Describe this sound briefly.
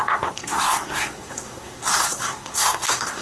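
Scissors snipping at a small plastic packet in a series of short, faint cuts, with the plastic crinkling, as he tries to cut it open from the bottom.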